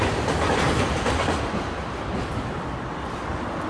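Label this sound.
vehicle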